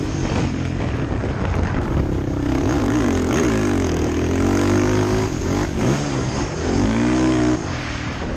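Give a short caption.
Sport quad (ATV) engine heard from the rider's helmet, revving up and dropping off again and again as it accelerates and backs off through the turns and straights of a dirt motocross track.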